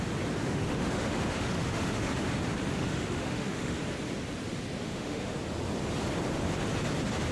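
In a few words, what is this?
ocean waves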